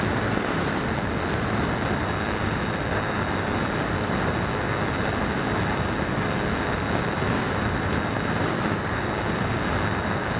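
Steady rush of air over the onboard camera of a Bixler 2 foam RC plane in level flight, mixed with the constant drone of its electric motor and pusher propeller. The sound holds even throughout, with no changes in throttle.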